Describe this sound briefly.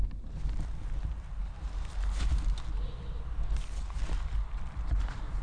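Footsteps crunching and rustling through dry corn stalks and grass, irregular and close, over a constant heavy low rumble on the microphone.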